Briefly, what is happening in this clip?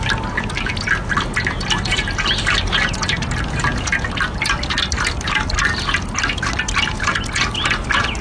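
Vegetable oil pouring in a steady stream from a plastic jerrycan into a wide aluminium pan, with a dense, irregular run of glugs and splashes.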